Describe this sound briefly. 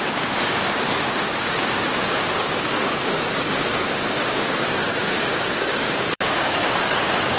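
Roaring River's whitewater pouring down the Alluvial Fan waterfall over large boulders.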